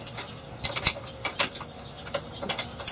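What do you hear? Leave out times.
Irregular sharp metallic clicks and taps of a steel wrench working the bolts on a mill's headstock casting as they are loosened.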